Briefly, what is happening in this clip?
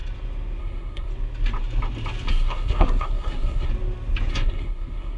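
Mini excavator's diesel engine running steadily, heard from inside the cab as the bucket digs, with scattered knocks and scrapes of the bucket in soil and stones.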